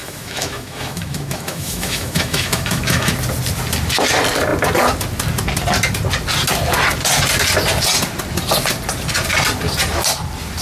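Scattered sharp clicks and knocks, roughly one a second, as a toy poodle in a clear plastic cone collar shifts about on a grooming table while being held.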